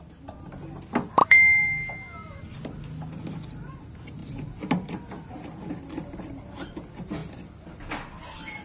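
Light clicks and rattles of wiring connectors being handled inside an opened microwave oven. About one and a half seconds in comes one sharp metallic clink that rings for about a second.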